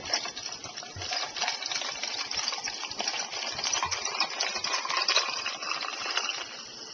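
Carbonated mineral water fizzing, a dense fine crackle that fades slowly over several seconds.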